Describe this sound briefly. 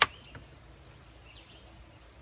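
Chef's knife dicing an onion on a wooden cutting board.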